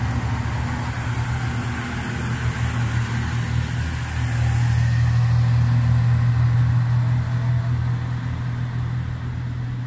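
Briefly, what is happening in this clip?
KiYa 141 diesel track-inspection train's engines running as it pulls out of the station after a stop.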